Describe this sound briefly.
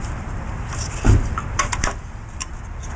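Hard plastic radiator parts clicking and knocking at irregular moments as the side bracket is handled and pressed onto the new radiator's plastic end tank, over a low steady rumble.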